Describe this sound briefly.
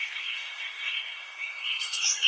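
Birds chirping and singing.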